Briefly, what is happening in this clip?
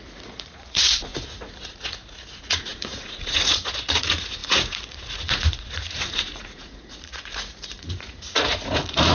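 Hand sanding of a Stanley 75 bullnose plane's cast-iron body with 100-grit aluminium-oxide abrasive paper.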